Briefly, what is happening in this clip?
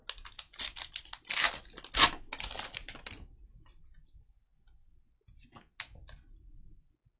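Foil trading-card pack wrappers being torn open and crinkled by hand.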